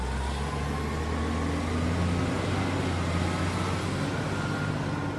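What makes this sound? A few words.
truck engine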